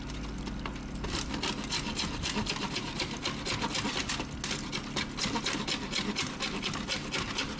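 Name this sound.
hand saw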